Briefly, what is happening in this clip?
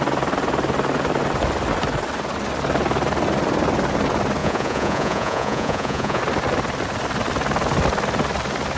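Rescue helicopter hovering close overhead.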